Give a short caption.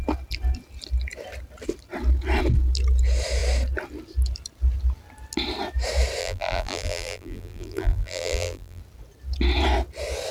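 Close-miked chewing of tiwul (cassava rice) with chili sambal and vegetables eaten by hand: a steady stream of small wet mouth clicks with some crunching, and a few longer noisy bursts between bites.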